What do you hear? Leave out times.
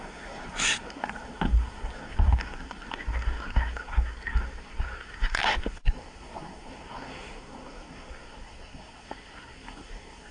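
Underwater and surface diving sounds.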